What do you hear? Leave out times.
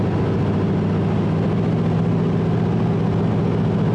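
Single-engine float plane's engine and propeller droning steadily, heard inside the cabin.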